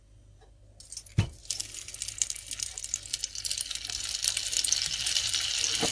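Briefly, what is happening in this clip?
Butter and oil heating in a pot and starting to sizzle, the crackling growing steadily louder.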